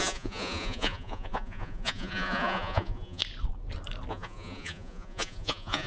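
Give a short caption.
A person chewing and biting food right at a clip-on microphone: wet mouth clicks and crunches.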